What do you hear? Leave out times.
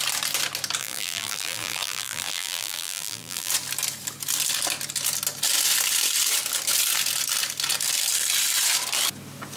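Baking parchment paper crinkling and rustling in bursts as it is handled and pulled from under a baked pie.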